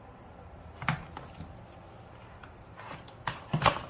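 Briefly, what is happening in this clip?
Handling noise: a scatter of light clicks and taps as a hard plastic coin holder is slid and lifted out of its cardboard presentation box.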